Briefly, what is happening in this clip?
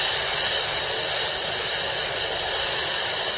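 Airbrush spraying gloss varnish thinned 1:1 at about one atmosphere of air pressure: a steady, even hiss of air and spray.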